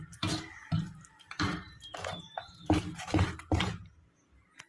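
Spoon stirring thick, wet malpua batter in a metal bowl: a run of wet squelches and scrapes, about two a second, that stop about a second before the end.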